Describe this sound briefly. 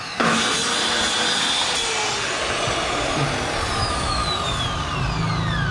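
Handheld electric circular saw cutting small wooden blocks.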